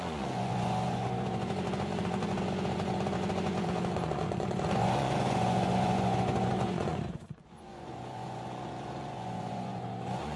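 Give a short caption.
Nitro glow engine of a large RC Spitfire model running on its first test, its pitch dipping and rising as the throttle is worked by hand through a makeshift linkage.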